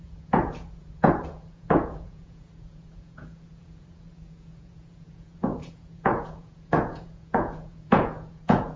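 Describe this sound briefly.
A paint-coated plastic bottle cap stamped down onto paper on a table, making a series of sharp taps.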